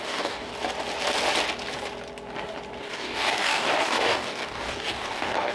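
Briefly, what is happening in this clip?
Clear plastic bag and the thin vinyl of a deflated inflatable punching bag crinkling and rustling in irregular bursts as it is pulled out and unfolded by hand.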